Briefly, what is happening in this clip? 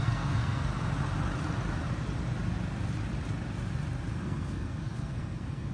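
Low, steady rumble of a motor vehicle's engine that slowly fades away.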